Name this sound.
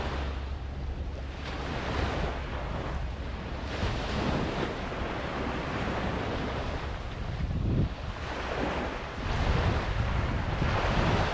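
ocean waves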